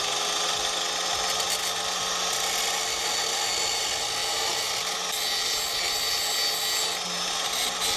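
Electric angle grinder running at full speed with a steady whine, its disc grinding the paint off a car's sheet-steel transmission tunnel down to bare metal.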